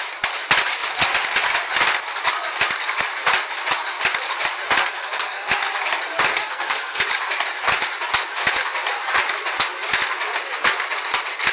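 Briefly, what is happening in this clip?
Wooden ATBM handlooms weaving lurik cloth.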